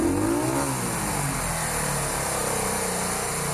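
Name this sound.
motorcycle engine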